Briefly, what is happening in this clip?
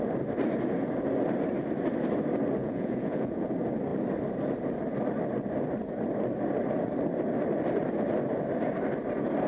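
R32 subway car running through a tunnel, heard from inside the car at the front window: a steady loud wheel-and-track noise.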